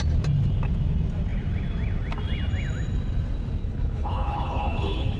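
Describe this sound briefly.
Road traffic with engines rumbling and several short vehicle horn honks, over scattered sharp clicks and scrapes from a curved boti blade shaving scales off a clown knifefish.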